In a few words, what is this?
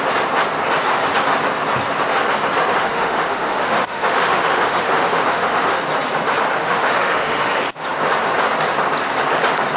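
kitchen noise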